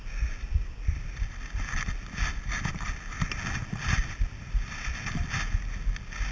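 Skis hissing and scraping over packed snow during a downhill run, swelling in a few surges as the skier turns, over a constant low buffeting rumble of wind and movement on a body-worn action camera's microphone.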